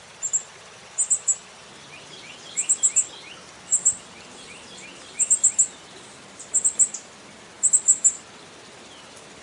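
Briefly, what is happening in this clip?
Northern cardinal fledgling calling.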